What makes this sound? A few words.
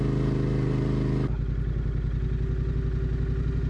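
motorcycle engine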